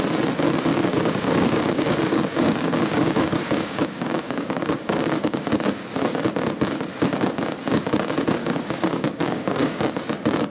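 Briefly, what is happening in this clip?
Fireworks display: a dense, continuous barrage of crackling and bangs running together with no gaps.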